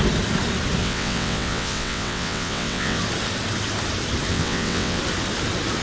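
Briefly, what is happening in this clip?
Steady heavy rain hissing down on forest leaves, with long low rolls of thunder.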